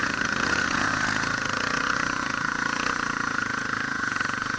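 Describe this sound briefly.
Off-road motorcycle engine running while riding a rocky dirt trail, its pitch rising and falling with the throttle, with occasional knocks from the rough ground.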